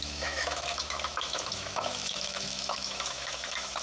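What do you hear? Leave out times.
Battered tofu deep-frying in hot oil, a dense crackling sizzle, with sharp clicks and scrapes of a metal skimmer against the stainless fryer pot as the pieces are scooped out.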